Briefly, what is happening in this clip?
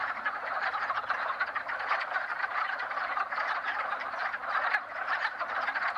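Dense chorus of many male wood frogs calling together, a continuous mass of overlapping short calls with no pause: the breeding chorus that males give in early spring to draw females to the pond.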